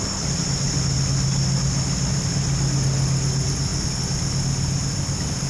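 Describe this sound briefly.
Insects trilling steadily in the woods.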